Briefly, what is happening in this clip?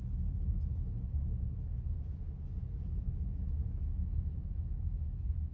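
Steady low rumble of a car's engine and tyres heard from inside the cabin while driving slowly on a narrow paved road.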